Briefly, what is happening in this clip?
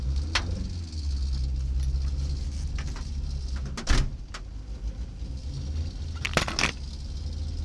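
Rally car engine idling, heard from inside the cabin.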